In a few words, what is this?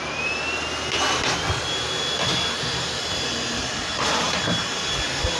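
vacuum cleaner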